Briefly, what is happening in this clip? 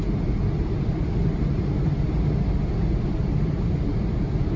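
Cabin noise of a jet airliner on its landing approach: a steady, even rumble of engines and airflow, with a faint steady hum, heard from inside the cabin.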